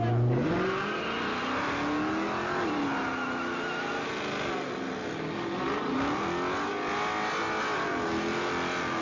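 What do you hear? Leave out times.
A car doing a burnout: the engine revs up and down again and again while the rear tyres squeal and spin, with the crowd shouting over it.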